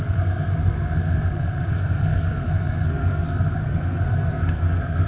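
Steady rumble of airflow and engines inside the flight deck of an Airbus A330-200 on final approach.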